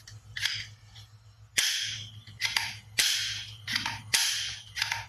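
Toy pistol snapping sharply about nine times at uneven intervals as it is worked by hand, each snap with a short bright tail.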